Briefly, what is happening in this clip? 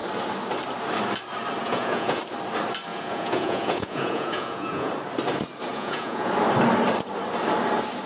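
Factory-floor din: many irregular, hammer-like metal bangs and clanks over a steady machinery noise in a metal-parts workshop.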